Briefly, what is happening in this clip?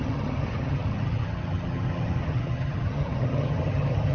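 Road traffic.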